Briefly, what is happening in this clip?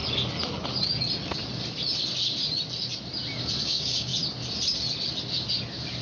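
Many small caged birds chirping and twittering continuously in a dense chorus, over a steady low background hum.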